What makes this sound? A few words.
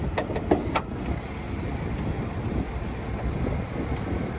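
truck engine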